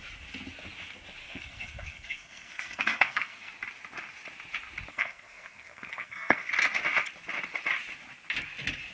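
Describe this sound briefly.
Young Siberian husky puppies squeaking and whimpering in thin, high voices, over scattered clicks of claws on a tiled floor.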